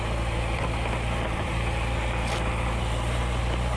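Kawasaki Ninja sport bike's inline-four engine idling steadily, heard from the rider's seat.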